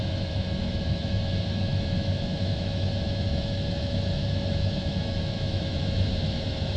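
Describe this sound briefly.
Steady rush of air over the LS-4a sailplane's canopy in flight, with a low hum. A single held tone sounds throughout and drifts slowly down in pitch.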